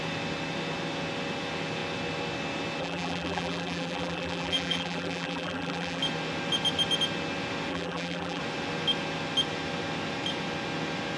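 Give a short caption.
Haas VM3 CNC vertical machining center running with its spindle at a steady speed: a constant whine of several held tones over machine hum.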